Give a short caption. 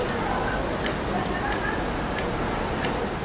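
WD My Passport external hard drive clicking.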